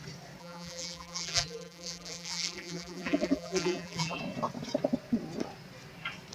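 American fantail pigeons cooing in short repeated phrases, the courtship coo of a displaying male with tail fanned, mixed with light clicks and scuffs.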